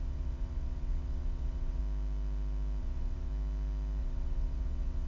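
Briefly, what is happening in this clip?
Steady electrical mains hum with its overtones, a constant background in the recording.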